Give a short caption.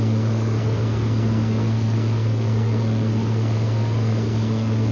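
Seaplane's propeller engines running steadily in flight, very loud from inside the cabin: an even, unchanging low drone.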